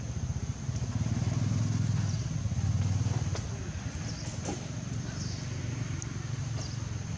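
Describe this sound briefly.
A motor vehicle engine running.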